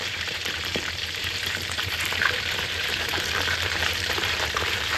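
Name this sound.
frying chicken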